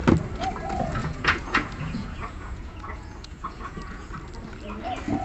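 Baby macaques eating banana: a few faint wet clicks of chewing and lip-smacking, with two short soft coo calls, one about half a second in and one near the end.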